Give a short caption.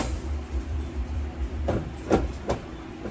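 Clinks, taps and knocks of metal espresso machine parts being wiped and handled, scattered unevenly.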